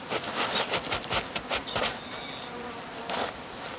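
Red kangaroo scraping at dry, crusted soil with its forepaws to dig a resting hollow: a quick run of scratching strokes in the first two seconds and one more near the end. Faint insect buzzing runs underneath.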